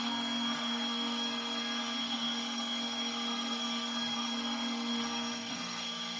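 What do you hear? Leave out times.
FABtotum Personal Fabricator's milling spindle running steadily with a high whine and a lower hum, its fine bit cutting into a copper-clad PCB.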